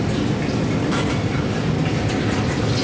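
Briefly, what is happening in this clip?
Water running and splashing as a stainless steel film developing tank is filled with rinse water and poured out into a sink.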